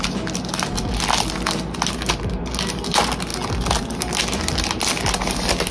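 Clear plastic packaging sleeve crinkling and rustling as it is handled and pulled off a postcard set, in a run of irregular crackles with one louder crackle about three seconds in.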